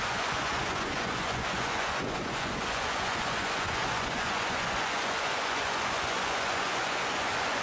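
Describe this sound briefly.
Heavy tropical rain pouring onto the river and the dock roof overhead, a steady loud hiss.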